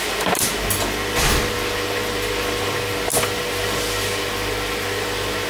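Circuit breakers in a household consumer unit being flipped by hand: three short, sharp clicks. A steady low hum starts about half a second in.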